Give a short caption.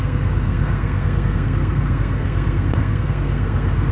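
The service truck's 135 CFM air compressor runs with a steady low drone.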